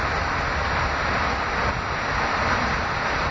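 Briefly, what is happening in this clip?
Steady rumble and rush of noise inside an R68A subway car as the train runs along, growing slowly a little louder.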